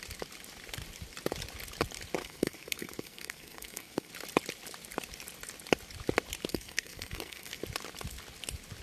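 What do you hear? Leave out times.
Rain falling steadily, with many close individual drops tapping and splashing on a surface over a constant hiss.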